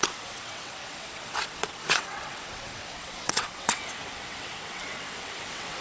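Sharp taps and clicks of fingers handling an Ainol Novo 7 tablet, over a steady hiss: one about half a second in, three close together around one and a half seconds in, and three more around three and a half seconds in.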